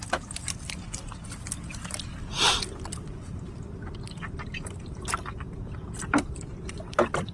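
Gill net being hauled in over the side of an outrigger boat: wet mesh, floats and fish dripping and knocking against the hull, with a short splashing rush about two and a half seconds in and two sharp clicks near the end over a steady low background.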